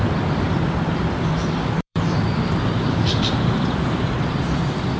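Steady low hum and hiss of outdoor background noise, cutting out for an instant about two seconds in, with a couple of faint high chirps a little past the middle.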